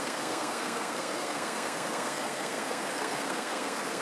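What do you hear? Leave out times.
Shallow mountain stream rushing over a stony bed and a small riffle, a steady, even sound of running water.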